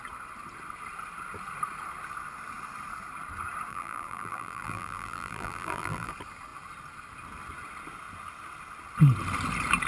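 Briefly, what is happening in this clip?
Scuba breathing heard underwater.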